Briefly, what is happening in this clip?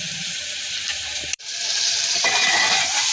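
Curry frying in hot oil in a pan, sizzling steadily as it is stirred, with scattered knocks of the spoon against the pan.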